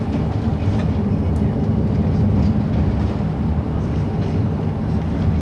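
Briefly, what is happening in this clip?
Steady low drone of a coach's engine and road noise heard from inside the passenger cabin.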